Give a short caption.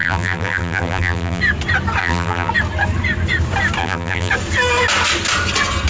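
Young Aseel chickens clucking and chirping with many short, repeated calls, over a steady low hum.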